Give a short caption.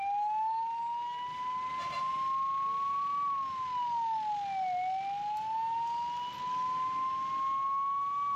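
Ambulance siren wailing in a slow cycle.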